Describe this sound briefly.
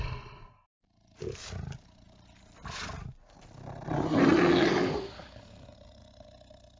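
Brown bear growling in several short rough bursts.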